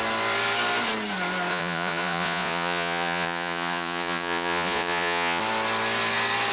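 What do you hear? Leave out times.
Rally car's engine heard from inside the cabin at hard throttle on a special stage.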